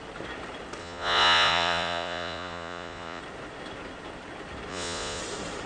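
A woman's long, forceful exhale through the mouth, starting about a second in: the paced out-breath of a Pilates mermaid stretch, breathed out as the reformer carriage is pressed out. A softer, shorter in-breath follows near the end.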